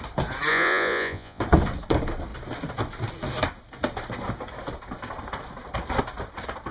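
A ewe bleats once, a wavering call of under a second starting about half a second in. Scattered knocks and shuffling follow as the penned sheep move about.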